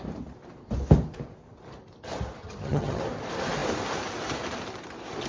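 A knock of a large cardboard box being handled about half a second in, then steady crinkling and rustling of brown packing paper and a plastic bag as the part is dug out of the box.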